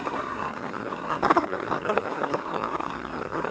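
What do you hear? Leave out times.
de Havilland Tiger Moth's Gipsy Major four-cylinder inline engine running steadily just after a hand-swung start, heard with its propeller from the open cockpit.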